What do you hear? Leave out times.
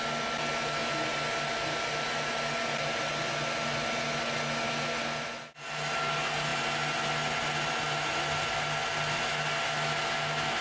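Zonestar Z8PM4 Pro 3D printer running.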